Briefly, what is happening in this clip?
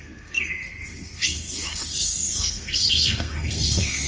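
High-pitched chirping calls outdoors.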